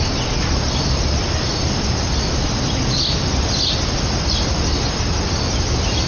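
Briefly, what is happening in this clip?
Indian peafowl calling.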